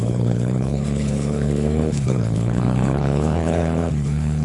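Motorcycle engine, a 2003 Honda CB250, running as it is ridden at a steady pace. Its note dips briefly and picks up again about two seconds in and once more about four seconds in.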